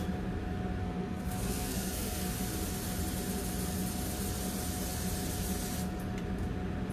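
Water running from a tap for about four and a half seconds, an even hiss that starts and stops abruptly. Under it runs the steady hum of the kitchen ventilation.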